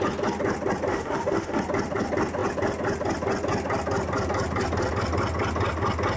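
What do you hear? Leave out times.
1951 John Deere R's two-cylinder diesel engine running steadily with an even, rapid beat.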